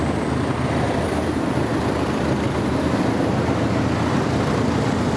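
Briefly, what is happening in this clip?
A pair of Class 20 diesel locomotives approaching under full power with a train of nuclear flask wagons.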